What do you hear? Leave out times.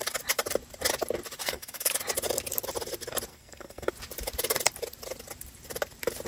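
Wooden stir stick scraping and tapping across wet epoxy and the wooden blocks in the form as it pushes the epoxy into the side channels.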